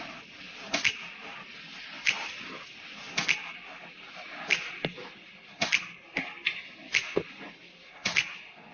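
A slow, regular series of sharp clicks, about one every second and a quarter, each led by a fainter click.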